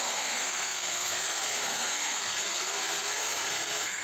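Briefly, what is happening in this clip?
Corded electric drill boring into a plastered wall to fix an air conditioner's mounting plate.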